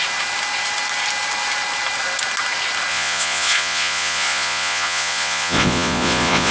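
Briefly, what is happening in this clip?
LEGO bricks clicking as they are handled and pressed onto a partly built model: quiet, irregular sharp plastic clicks and taps.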